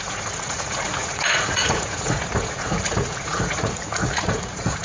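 Spinach-and-chicken curry bubbling and spitting in a large pot as ground spices are tipped in, with many small pops. There is a single sharp knock against the pot about one and a half seconds in.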